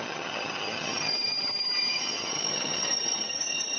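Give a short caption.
Wheels of the TRAIN SUITE Shiki-shima (JR East E001 series) squealing as the train rolls slowly past the platform.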